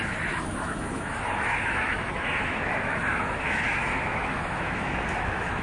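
Steady vehicle noise of a busy street, swelling and easing a little every second or two.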